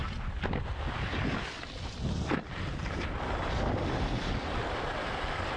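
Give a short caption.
Wind rushing over the microphone of a moving skier.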